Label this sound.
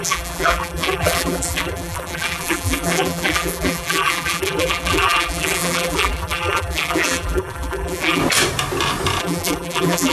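kitten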